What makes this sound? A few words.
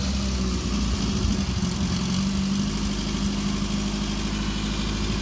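dune buggy engine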